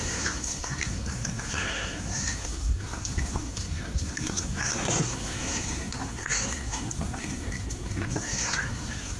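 Shiba Inu eating from a plastic bowl: quick, irregular chewing and smacking clicks over a low steady rumble.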